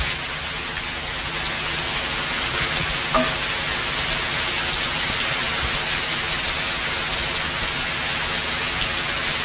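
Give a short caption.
Steady hiss like heavy rain.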